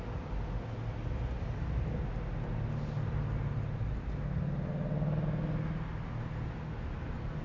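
Steady low traffic rumble, with a vehicle engine hum that swells about four and a half seconds in and then fades.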